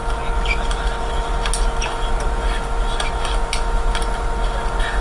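Scattered short, sharp clicks over a steady electrical hum.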